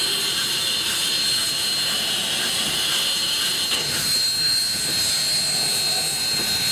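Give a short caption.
Union Pacific 844 steam locomotive blowing its chime whistle in the long, long, short, long grade-crossing pattern, the third blast clearly shorter. A steady hiss of steam runs under it.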